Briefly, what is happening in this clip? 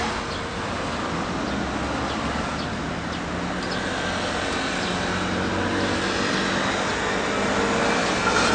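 Road traffic going by.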